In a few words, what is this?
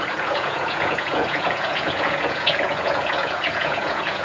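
water tap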